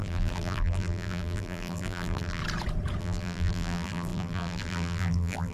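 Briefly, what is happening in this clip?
Sea water lapping and trickling against a small outrigger boat's hull, with scattered small splashes over a low steady rumble.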